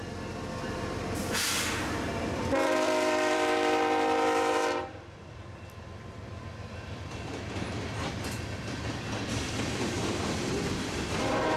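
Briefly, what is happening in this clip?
A train running on the rails, its chime horn sounding several blasts over the steady rumble and wheel clatter.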